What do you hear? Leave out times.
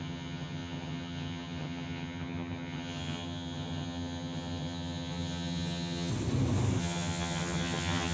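Express passenger train rushing past at speed.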